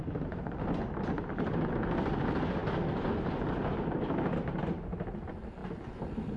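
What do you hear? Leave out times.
Bicycle riding noise with wind rushing over the microphone.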